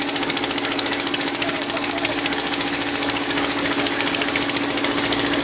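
An engine running steadily at close range, with a fast, even pulsing beat and a steady hum.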